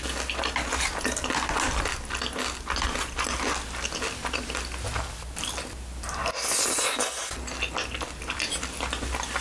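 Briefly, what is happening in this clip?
Close-miked eating sounds: biting and chewing spicy rosé braised chicken and noodles, with small crunches and chopsticks clicking against the plastic tray, over a steady low hum.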